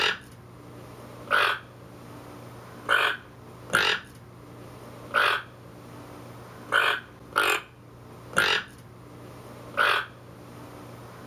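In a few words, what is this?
toucan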